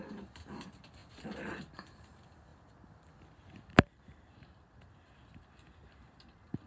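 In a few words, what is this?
puppy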